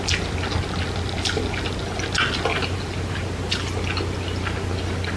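Wet mouth sounds of someone tasting sauce licked off a finger: a few short lip smacks and tongue clicks, the sharpest about two seconds in, over a low steady hum.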